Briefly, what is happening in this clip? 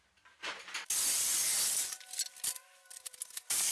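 Soft scraping and knocking of boards being handled on a sawhorse.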